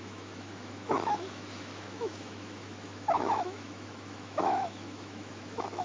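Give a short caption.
Pet ferret snoring in its sleep.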